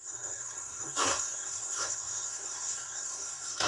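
Steady hiss of a lit gas stove under a covered karahi, with a thin high whine over it. Two light knocks sound about one and two seconds in, and a loud clatter comes near the end.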